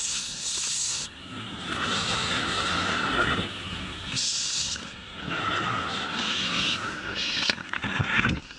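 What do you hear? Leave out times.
Snowboard sliding and turning through deep powder.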